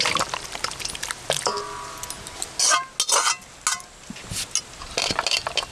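Metal spoon scraping and clinking against a metal kadai and a steel bowl as thick curry is scraped out into the bowl. One knock about two seconds in leaves the metal ringing briefly.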